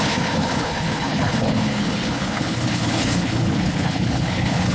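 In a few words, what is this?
garbage truck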